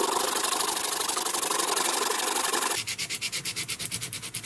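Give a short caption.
Sandpaper rubbed rapidly back and forth by hand over a wooden knife handle, in quick even strokes.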